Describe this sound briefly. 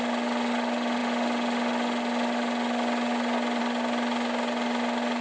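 12-inch Atlas lathe running under power, a steady machine hum with a strong low drone, while a tool turns the outside of a brass flywheel.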